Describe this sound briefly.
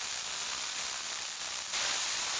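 Demodulated wide-band FM radio static from a HackRF software-defined radio in the RF Analyzer app: near silence.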